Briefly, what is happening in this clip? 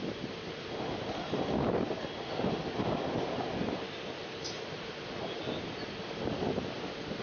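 Wind buffeting the microphone, with scattered clicks from the camera being handled.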